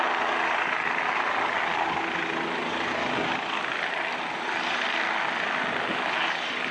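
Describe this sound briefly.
Bell 407 helicopter hovering low, its single Rolls-Royce 250 turboshaft engine and four-blade main rotor running with a steady rushing whine over a low hum.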